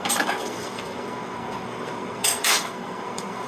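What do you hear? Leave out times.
A metal table knife clattering as it is handled.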